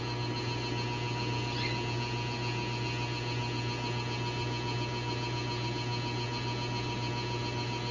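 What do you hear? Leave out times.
Steady electrical hum made of several held tones.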